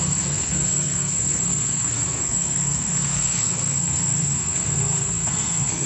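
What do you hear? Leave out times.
Forest insects droning, a steady high-pitched whine over an even hiss, with a low hum underneath.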